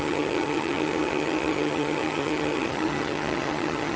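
Steady electrical hum from a plasma tube and its signal equipment driven by beating square waves: one constant mid-pitched tone over an even hiss.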